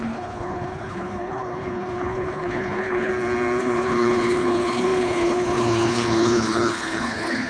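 Outboard engine of a 50 hp tunnel-hull racing boat running flat out as it passes close by. It grows louder toward the middle and then fades as the boat pulls away.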